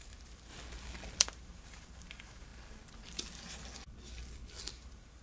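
Freshly fried yeast donut being squeezed and torn in half by gloved hands: soft tearing of the bread and faint crackling of the crust, with one sharp click about one and a half seconds in.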